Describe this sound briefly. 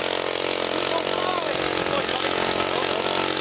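Small model-aircraft engine on a WOT 4 running steadily at idle with an even, unchanging pitch.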